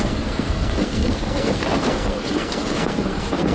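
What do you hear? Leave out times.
Wind buffeting the microphone over the rumble of knobby mountain-bike tyres rolling down a dry dirt singletrack, with scattered short knocks and rattles from the bike over roots and stones.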